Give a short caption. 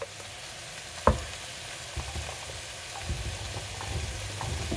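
Sliced wild mushrooms sizzling as they fry in a pan, stirred with a utensil that gives scattered clicks and taps.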